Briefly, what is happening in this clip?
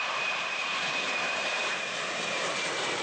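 Boeing 737 jet engines at take-off thrust.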